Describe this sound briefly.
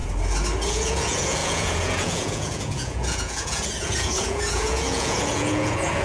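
Heard from inside a city bus: the engine and drivetrain run with a steady low rumble, under a whine that rises in pitch as the bus gathers speed.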